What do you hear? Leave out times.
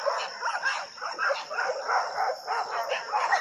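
Several kennel dogs barking at once in a fast, overlapping run of barks with no let-up. The pack is worked up and everybody is going crazy.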